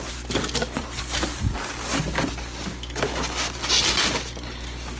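Cardboard box flaps and a foam shipping-cooler lid being handled and pulled open: scattered rustles and scrapes, the loudest about four seconds in.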